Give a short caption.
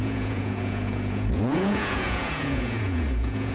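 Nissan GT-R R35's twin-turbo 3.8-litre V6 exhaust at a cold start: the engine catches with a short flare of revs and settles into a steady idle.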